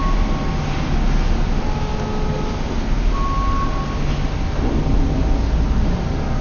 Alte City Pension, Rankestraße - morning staircase activity
tenants and hotel guests walking up and down the stairs, leaving the building for breakfast. someone still using the dail-up connection. rustle of winder jackets. so dominant and present yet hardly noticeable in the whole set of everyday sounds. one of many sounds we filter out i guess.
9 December, 08:36